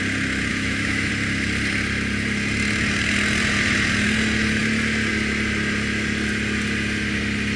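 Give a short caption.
ATV engine running steadily at trail speed.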